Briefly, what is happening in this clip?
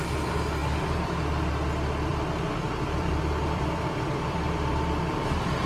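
Nagara 300 series diesel railcar idling.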